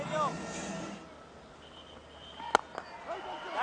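Commentary trails off into quiet stadium background, then a single sharp crack of a cricket bat striking the ball about three-quarters of the way through, followed by the commentator's voice again.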